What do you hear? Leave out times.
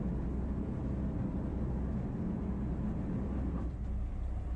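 Boat's engine running with a steady low rumble.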